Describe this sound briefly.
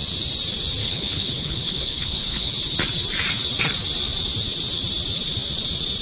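Steady, dense chorus of cicadas singing, a continuous high-pitched drone.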